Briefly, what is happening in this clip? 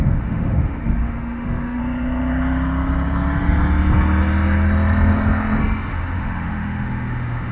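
Triumph Tiger 900's three-cylinder engine pulling as the motorcycle accelerates on the road.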